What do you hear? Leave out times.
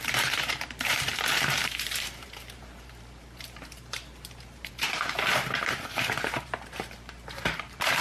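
Plastic bags and paper packaging rustling and crinkling in irregular bursts as groceries are lifted out of a delivery bag and handled.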